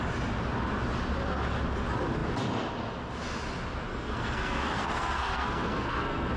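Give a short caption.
Ice hockey rink sounds.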